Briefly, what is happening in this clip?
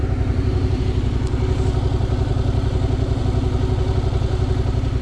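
Yamaha MT-07's parallel-twin engine idling steadily while the bike stands still.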